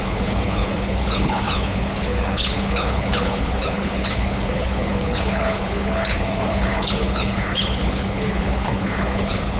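Street ambience: a steady low hum under many short, high bird chirps, with a faint wavering tone about five and a half seconds in.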